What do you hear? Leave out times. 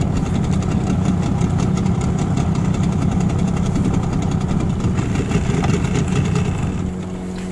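Boat's outboard motor running steadily.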